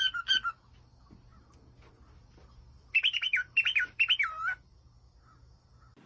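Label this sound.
cockatiel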